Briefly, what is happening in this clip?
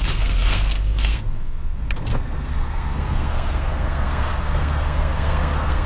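Camper van cabin noise while driving at road speed: a steady low engine and road drone under tyre and wind hiss.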